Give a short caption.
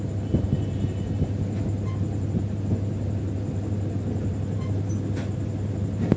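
Steady low hum of room background, with a few faint, short clicks and taps.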